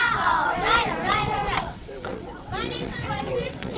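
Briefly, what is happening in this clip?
A group of young girls' high voices shouting cheer chants together, in short phrases with brief pauses between them.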